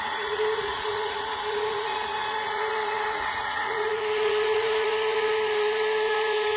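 Compact trim router with a flush-trim bit running with a steady whine as it cuts overhanging fiberglass cloth back flush with a wooden hatch frame.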